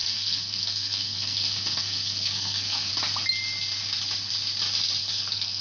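Whole fish frying in hot oil in a nonstick wok: a steady sizzle with small scattered pops.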